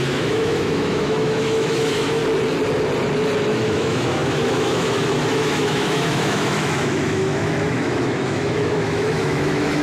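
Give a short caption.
A pack of dirt-track modified race cars running at speed together, their V8 engines making a loud, continuous drone that wavers in pitch as the cars go around the oval.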